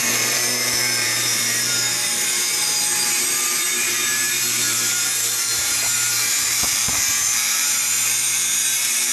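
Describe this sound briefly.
Electric angle grinder running steadily under load, its disc biting into a length of steel tubing, with a steady motor hum under the high grinding noise.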